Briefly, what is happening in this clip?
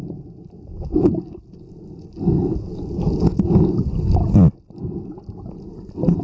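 Muffled underwater sound of water churning and gurgling bubbles, picked up by a submerged camera. It comes in uneven surges, with a few sharp clicks.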